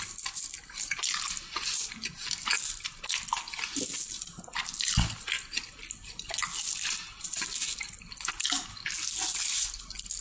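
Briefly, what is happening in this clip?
Close-up chewing of a mouthful of chicken kottu: irregular wet clicks and crunches as the chopped roti, which is very hard, is bitten and chewed.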